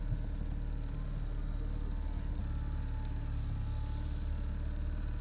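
Boat's outboard motor running steadily at trolling speed, a low, even drone.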